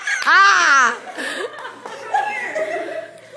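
People laughing, loudest in the first second, then dying down to quieter laughter and murmuring.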